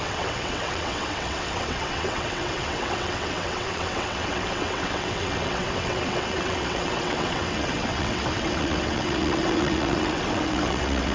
田份, 桃米里Puli Township - Cicadas and Flow sound
Irrigation channels, Cicadas sound, Flow sound
Zoom H2n MS+XY